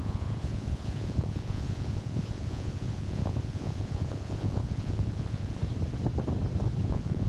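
Wind buffeting the microphone: a loud, steady rumble with hiss.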